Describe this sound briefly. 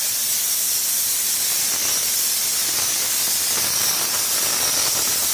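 Compressed air hissing steadily through a Raptor bed liner spray gun as the liner is sprayed.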